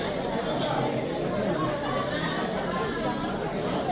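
Crowd chatter: many people talking at once in a room, overlapping conversations with no single voice standing out.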